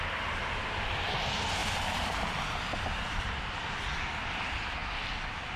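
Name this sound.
jet airliner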